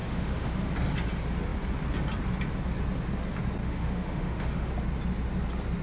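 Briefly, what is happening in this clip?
Large diesel forklift's engine running steadily with a low drone as it carries a steel beam on its forks, with a few faint knocks.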